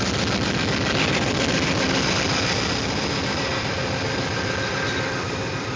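Amtrak P42 diesel locomotive passing close below, its 16-cylinder GE engine running loud and steady under the rumble of the train's wheels on the rails.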